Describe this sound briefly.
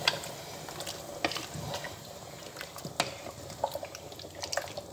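Wooden spoon stirring chunks of meat through soup in a steel pot: the liquid sloshes, and the spoon knocks against the pot now and then.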